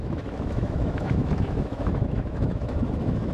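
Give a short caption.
Wind buffeting the microphone of a helmet-mounted camera on a Kawasaki KLR650 dual-sport motorcycle riding a rocky trail, with the bike's single-cylinder engine running underneath and an occasional clatter of loose rock.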